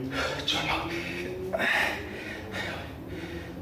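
Hard, forceful breathing of a man mid-way through a long set of push-ups, with sharp exhales, the loudest about two seconds in.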